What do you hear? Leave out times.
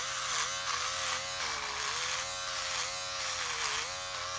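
Electric shaver buzzing, its pitch wavering and dipping over and over.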